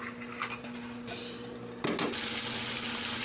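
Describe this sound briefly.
Eggs being set one by one into a ceramic egg tray, each clicking against the ceramic and the other eggs.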